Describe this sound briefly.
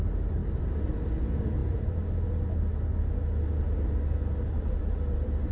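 Car driving on city streets: a steady low rumble of engine and road noise.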